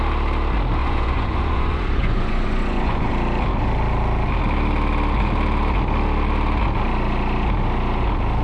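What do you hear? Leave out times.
Nine Sundown Audio X8 8-inch subwoofers in a vehicle's cargo area playing bass notes at very high power.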